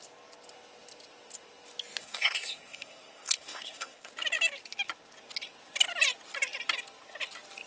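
Several short animal calls that bend in pitch, with a sharp knock between them.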